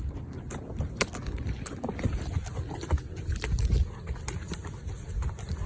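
A horse walking over dry, stony dirt: soft, irregular hoof thuds with scattered small clicks and crunches, under a low, uneven rumble on the microphone.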